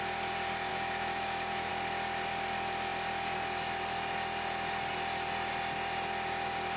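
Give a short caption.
800 W spindle of a CNC 3020 router at 20,000 rpm, its 4-flute end mill facing off round 6061 aluminium stock.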